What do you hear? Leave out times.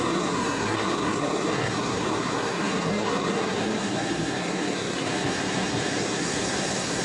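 Steady engine and machinery drone.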